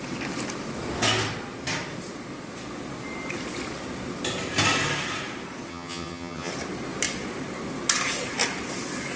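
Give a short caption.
Metal spatula knocking and scraping against a large steel paella pan of simmering broth: a scattering of sharp clicks.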